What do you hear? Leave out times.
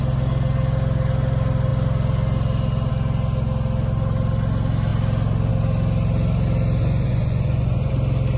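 Toro Dingo compact tracked loader's engine running steadily while fine gravel spills from its bucket into plastic paver grids.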